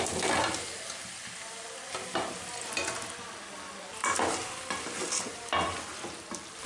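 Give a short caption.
A spatula stirring boiled country-chicken pieces into frying onion-chilli masala in a steel pan, with irregular scrapes and knocks against the pan.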